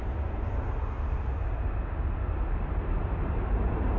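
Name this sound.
jet airliner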